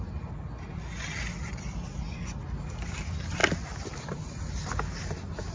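Steady low outdoor background rumble, with the soft rustle of a hardback picture book being handled and one sharp click a little past halfway.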